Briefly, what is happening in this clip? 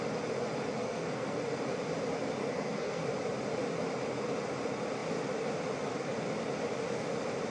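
Tesla Model S climate-control blower fan running steadily, an even rush of air heard inside the cabin, before the air-conditioning compressor has kicked in.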